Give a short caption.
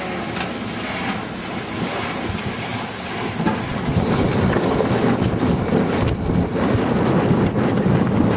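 Sailing yacht under way: water rushing and splashing along the hull with wind, and wind buffeting the microphone.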